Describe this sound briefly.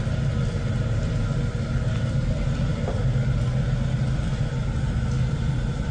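A steady low hum, like a motor running.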